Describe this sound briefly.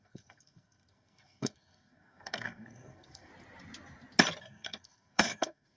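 Metal hand tools and sockets clinking and clattering as they are picked up and put back into a socket-set case.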